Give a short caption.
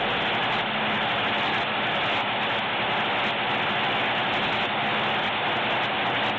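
Top Fuel dragster's supercharged nitromethane Hemi V8 running in the pits at a steady speed during its warm-up, very loud and unchanging.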